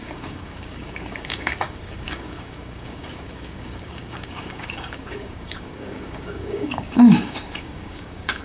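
Close-up eating sounds: Dungeness crab shell cracked and pulled apart by hand, with scattered sharp cracks and clicks, and chewing. A short hum about seven seconds in.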